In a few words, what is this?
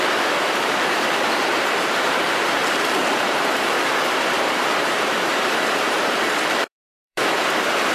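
conveyor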